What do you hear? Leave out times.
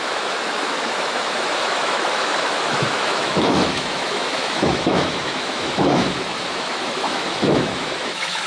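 Steady rush of running water.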